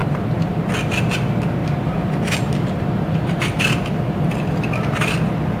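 Vegetable peeler scraping strips of peel off an orange in short, uneven strokes, over a steady low hum.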